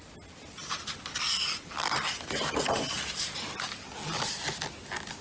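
Soft rustling of a picture book's paper page being turned and pressed flat by hand, with two sharper crackles about one and a half and two and a half seconds in.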